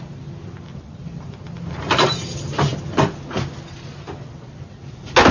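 A door being opened and someone walking in, with a few footsteps and small knocks. About five and a half seconds in comes a heavy thump, as of a door being shut.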